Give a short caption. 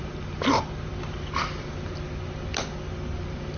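A series of about six short, sharp clicks or pops, unevenly spaced.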